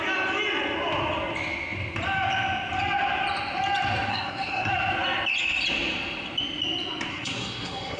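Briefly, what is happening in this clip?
Live basketball play on a hardwood gym court: the ball bouncing, sneakers squeaking, and players' indistinct shouts carrying through the hall.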